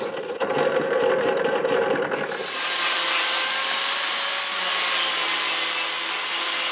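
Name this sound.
power tools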